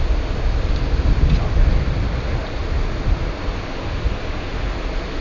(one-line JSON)
{"title": "永鎮海濱公園, Yilan County - At the beach", "date": "2014-07-26 15:06:00", "description": "At the beach, Sound wave, Birdsong sound, Small village\nSony PCM D50+ Soundman OKM II", "latitude": "24.77", "longitude": "121.82", "altitude": "15", "timezone": "Asia/Taipei"}